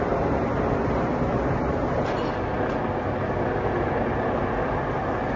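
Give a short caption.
A large street-barricade fire of wood and rubbish burning with a steady rushing noise.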